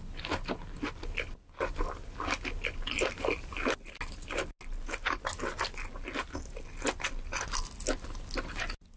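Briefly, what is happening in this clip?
Close-miked chewing of butter-grilled lobster meat: a dense run of small mouth clicks and bites.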